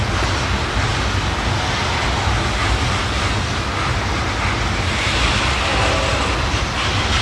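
Loaded garbage train of trash containers on flatcars rolling past: a steady rumble and hiss of freight car wheels on the rails. The hiss grows brighter about five seconds in.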